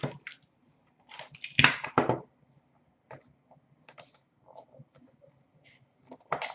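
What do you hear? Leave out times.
Plastic shrink wrap on a sealed hockey card box crinkling and crackling as the box is handled.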